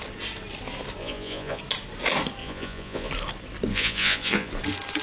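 Close-up chewing and mouth sounds of a person eating flatbread, with scattered short wet clicks and smacks, the sharpest about two seconds in.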